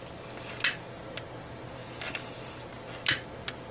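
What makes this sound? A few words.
lighter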